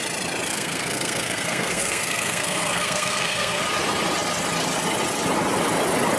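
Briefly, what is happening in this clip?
Rail King toy train running along its plastic track.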